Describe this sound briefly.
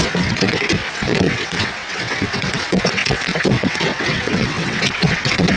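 Rain falling, with single drops ticking irregularly on nearby surfaces over a soft steady hiss.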